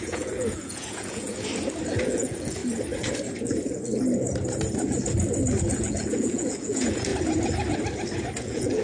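Domestic pigeons cooing, several birds at once in a continuous low wavering burble.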